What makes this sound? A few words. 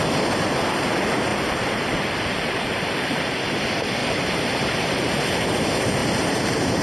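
ocean waves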